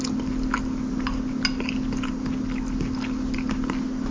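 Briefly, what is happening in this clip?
A steady low hum.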